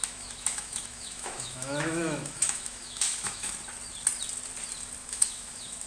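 Pork grilling on a wire rack over a gas burner, with scattered crackles and pops of fat. Small birds chirp throughout, and a short rising-and-falling animal call sounds once about one and a half seconds in.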